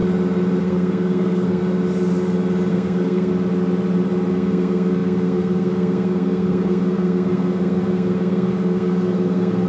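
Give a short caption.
Steady mechanical hum made of several steady tones.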